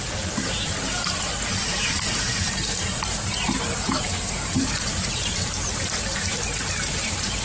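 Outdoor ambience: a steady low rumble and hiss with a constant thin high whine, faint scattered bird chirps and a few soft clicks.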